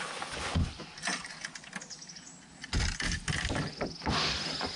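Scattered knocks and thumps of someone moving about and handling gear on a bass boat's front deck, with a cluster of them about three seconds in.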